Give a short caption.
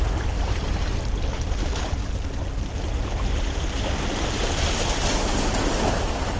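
Steady rushing noise of water and wind at the harbour's edge, with a deep rumble underneath.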